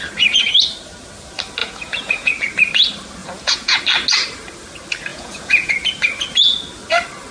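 Budgerigar chattering: quick chirps, clicks and short rising squeaks in several bursts, with brief pauses between them.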